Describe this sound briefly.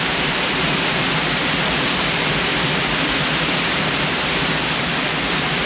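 Large waterfall pouring in a steady, dense rush of falling water that eases slightly in loudness later on.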